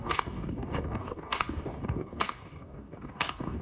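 Four shots from a Ruger Mark IV Lite, a .22 Long Rifle semi-automatic pistol, fired about a second apart.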